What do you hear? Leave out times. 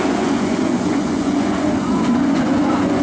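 A pack of dirt-track pro race trucks running at speed, their many engines blending into one loud, continuous sound whose pitch wavers as the field circles the track.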